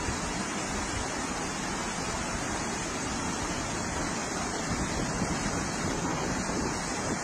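Wadi in flood: a torrent of floodwater rushing steadily.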